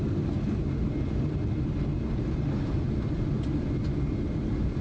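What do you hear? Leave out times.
Boeing 777-300ER's GE90-115B turbofan at low taxi power, heard from inside the cabin.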